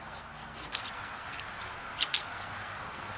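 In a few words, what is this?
ambient noise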